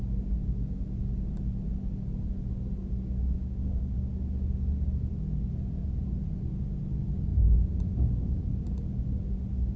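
Steady low hum and rumble of the recording background, with a few faint mouse clicks and a dull thump about seven and a half seconds in.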